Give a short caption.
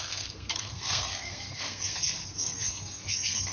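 Thin plastic carrier bag rustling and crinkling as collard green leaves are packed into it.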